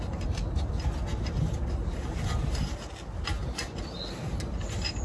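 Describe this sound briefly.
Rear ABS wheel-speed sensor being worked back into its hub by a gloved hand: faint rubbing and scraping of glove and metal, with a few sharp clicks.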